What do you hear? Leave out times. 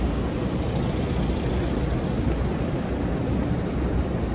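Steady city street ambience: a continuous low rumble of traffic, even throughout with no distinct events.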